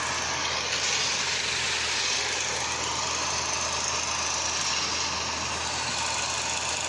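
Diesel engine running steadily at a railway station, a low hum under a broad even hiss, after a brief cut right at the start.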